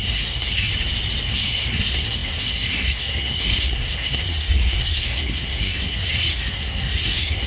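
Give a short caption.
Crickets and other night insects chirping in a steady, pulsing chorus, with a low rumble underneath.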